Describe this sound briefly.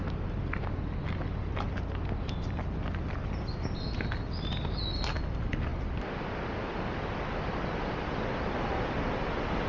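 Footsteps on an outdoor path under a steady outdoor hiss.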